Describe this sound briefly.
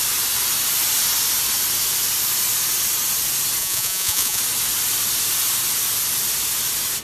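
Gravity-feed spray gun hissing as it sprays activator onto hydrographic film floating on the water, the step that liquefies the film's ink for dipping.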